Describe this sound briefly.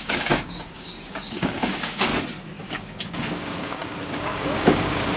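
Irregular clicks and knocks of firefighting gear being handled on a fire engine, with a few faint bird chirps.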